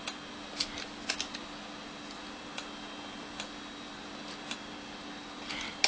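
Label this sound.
computer keyboard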